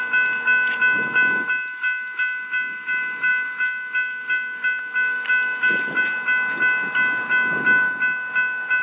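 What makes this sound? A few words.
crossing bell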